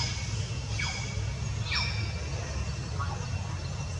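Three short high calls, each falling quickly in pitch, about a second apart, over a steady low rumble.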